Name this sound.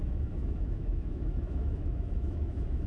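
airliner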